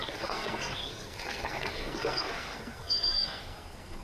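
Kayak being paddled through shallow marsh: irregular paddle splashes and drips, with reeds and water plants brushing and scraping against the hull, busiest in the first three seconds.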